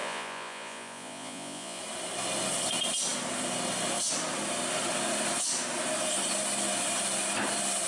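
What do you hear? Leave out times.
Heavy vehicles labouring up a steep hairpin climb, their diesel engines heard under a steady rushing hiss.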